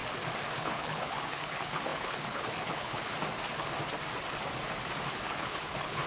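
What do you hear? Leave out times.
Heavy hailstorm: near-golf-ball-size hailstones pelting the ground, a tree and parked vehicles in a loud, steady, unbroken hiss of countless impacts.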